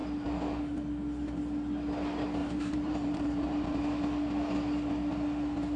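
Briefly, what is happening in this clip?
A steady machine hum held at one constant pitch, with faint rustling and scraping of hands working calipers on a steel bar.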